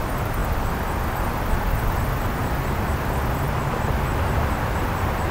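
Steady outdoor street ambience: a low, uneven rumble under a soft hiss, with a faint high chirp repeating about three times a second until near the end.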